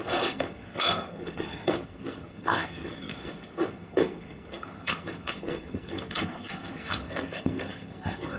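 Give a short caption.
Close-up sounds of a person eating puri by hand.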